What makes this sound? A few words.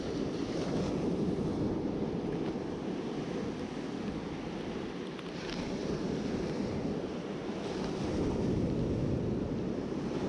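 ocean surf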